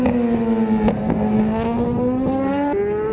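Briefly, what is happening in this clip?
A racing motorcycle's engine at speed on track, its revs sweeping up and down several times.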